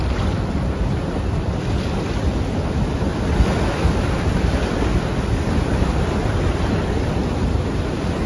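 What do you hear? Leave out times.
Turbulent white water rushing and churning below a waterfall, with wind buffeting the microphone. The rush is steady throughout.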